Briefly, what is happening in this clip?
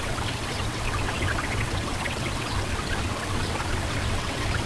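Steady running, trickling stream water, with a few faint ticks scattered through it.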